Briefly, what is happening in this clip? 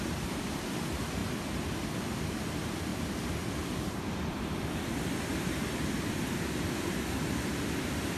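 River water pouring over a low-head dam and churning in the white water below it: a steady, deep rushing with no breaks.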